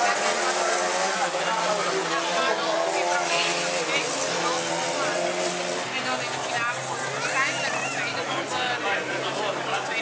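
Engines of several small dirt-track race cars revving and falling back as they race around the track, over a steady lower engine hum.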